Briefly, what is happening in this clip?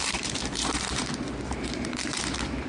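Foil wrapper of a Score football card pack crinkling and tearing as it is ripped open and the cards are pulled out, in irregular crackly bursts.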